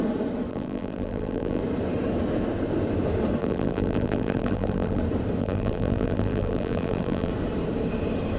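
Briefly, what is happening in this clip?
A double-stack container freight train rolling past: a steady, loud noise of steel wheels running on the rails, with repeated clicks as the wheels cross rail joints.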